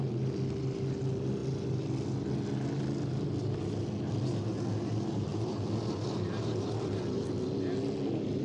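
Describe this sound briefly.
Racing hydroplane engines running hard at speed on the water.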